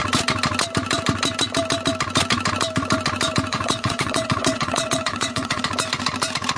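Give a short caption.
Sunshine 7 hp portable single-cylinder engine running steadily.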